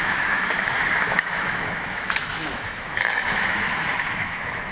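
Ice rink ambience during an ice hockey game: a steady rushing noise with three sharp clicks about a second apart.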